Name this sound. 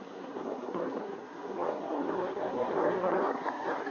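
wind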